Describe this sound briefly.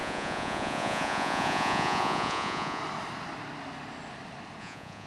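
1995 Jeep Cherokee Limited driving past on a road.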